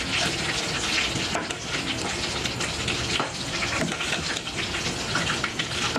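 A spoon stirring meatballs through a pot of hot tomato sauce: a steady hiss from the cooking sauce, with many small scrapes and taps of the spoon against the pot.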